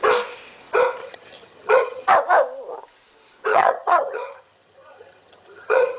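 Shih tzu barking repeatedly: about eight sharp barks, some single and some in quick pairs, with short pauses between.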